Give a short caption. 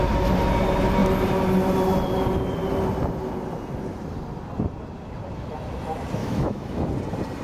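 ČD class 754 'Brejlovec' diesel-electric locomotive arriving, its diesel engine running loud over a deep rumble.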